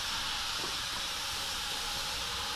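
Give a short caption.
A heavy conveyor dryer being pushed across the floor on slide pads, the pads scraping with a steady hiss that starts suddenly.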